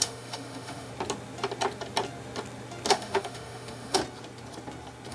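Irregular clicks and light knocks of hands and a tool working the wire terminals of a circuit breaker during rewiring, the sharpest about two and a half and three and a half seconds in, over a steady low hum.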